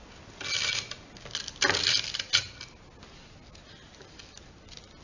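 Velcro arm strap being fed through the plastic armrest of a White's MX5 metal detector and pulled snug: two rough rustling scrapes, about a second and two seconds in, followed by a few light knocks against the plastic.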